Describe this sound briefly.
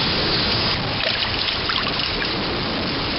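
Steady outdoor hiss on a camcorder microphone.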